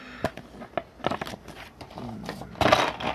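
Handling of a small cardboard box and its paper insert card: a few light clicks and taps, then louder rustling and scraping from about two and a half seconds in.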